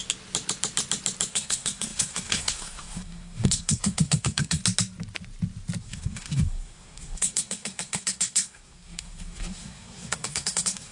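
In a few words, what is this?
saw and hatchet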